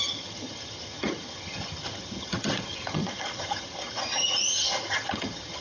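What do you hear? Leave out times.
Sharp clicks and knocks from a Nixie clock's power plug being pulled out and pushed back in, three in all.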